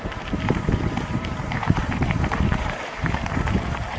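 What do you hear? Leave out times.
Mountain bike rolling fast down a dirt forest track: tyres on gravel, frame rattle and wind buffeting the camera microphone.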